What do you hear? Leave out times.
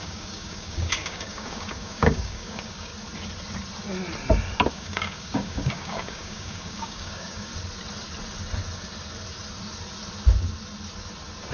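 Kitchen faucet running steadily into the sink above a newly installed garbage disposal, filling the basin to test the new drain connections for leaks; heard from the cabinet below. A few knocks and clunks sound over it.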